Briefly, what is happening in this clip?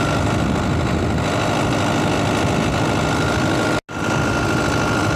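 An engine running steadily, with a steady high whine over it.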